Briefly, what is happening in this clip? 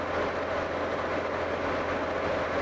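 Engine of an Uzbek-made irrigation pump unit running loudly and steadily at a constant speed.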